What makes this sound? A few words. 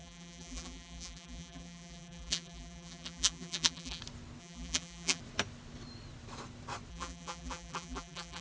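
marker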